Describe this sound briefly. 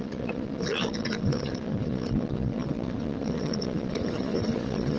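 Wind buffeting the microphone and tyre noise from a bicycle rolling along a tarmac path, played back at double speed, with a few sharp knocks or rattles.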